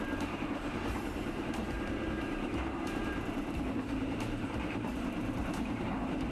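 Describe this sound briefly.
Passenger train carriage running along the track, heard from on board: a steady, loud rumble with sharp wheel clicks over the rail now and then.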